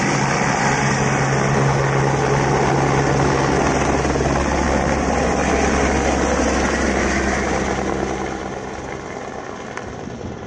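Helicopter taking off: loud rotor and turbine noise with a steady low beat as it lifts from the pad and climbs away. It fades steadily from about seven and a half seconds in as it flies off.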